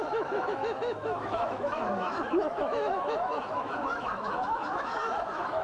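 A roomful of people laughing together, many voices overlapping. One person's quick, rapid ha-ha-ha stands out in the first second.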